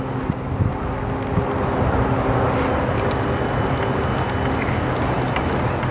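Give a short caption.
A few scattered light metallic clicks as a wrench works the negative cable clamp onto a car battery terminal, over a steady low hum.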